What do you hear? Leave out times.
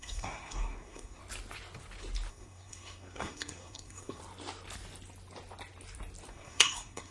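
Close-miked chewing and mouth smacking of people eating burrito bowls of rice, meat and lettuce, with small fork clicks against the bowls.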